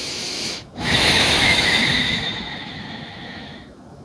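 A woman breathing slowly and deeply close to a headset microphone. There are two long breaths with a short gap between them; the second is louder and fades out near the end.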